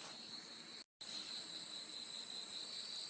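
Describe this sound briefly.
Night-time chorus of crickets and other insects: a dense, steady, high-pitched drone.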